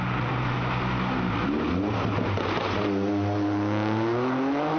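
Lowered Volkswagen up! hatchback's engine running at steady revs, then accelerating from about three seconds in, its pitch rising steadily as the car pulls away.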